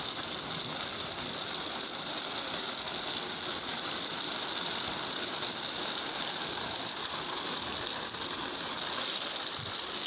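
Heavy rain pouring down, a steady hiss.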